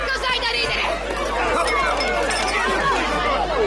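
Several people shouting and yelling over one another in a brawl, with high-pitched screaming in the first second.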